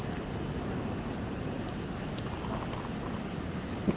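Steady outdoor background rumble, with two faint short clicks near the middle.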